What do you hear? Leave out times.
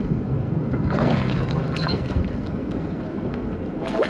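Small waves lapping against a fishing boat's hull in the wind, with two short bouts of splashing.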